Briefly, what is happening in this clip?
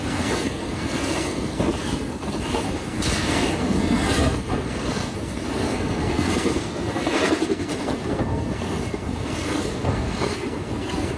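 Double-stack intermodal freight train's well cars rolling past close by: a steady rumble of steel wheels on rail, broken by repeated clicks as the wheels cross rail joints.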